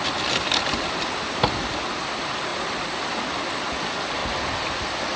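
Steady rush of a shallow creek's water running over rocks, with a few faint clicks early on and one short sharp tick about one and a half seconds in.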